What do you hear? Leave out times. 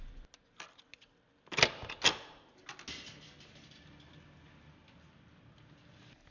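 Elevator cabin rumbling low during the ride.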